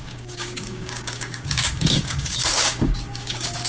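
Foil wrapper of a Topps Chrome baseball card pack being torn open and crinkled, a run of sharp rips and crackles loudest about two to three seconds in.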